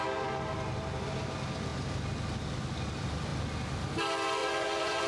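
CSX SD70AC diesel locomotive's multi-chime air horn cuts off at the start. The low rumble of the approaching train fills a gap of about four seconds, and then the horn sounds again, abruptly and steadily. These are horn blasts sounded for a grade crossing.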